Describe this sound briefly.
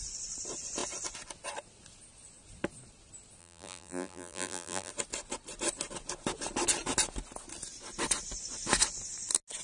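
A knife cutting the claw tips off raw chicken feet against a hard tabletop: irregular scraping strokes and sharp clicks of the blade on the table.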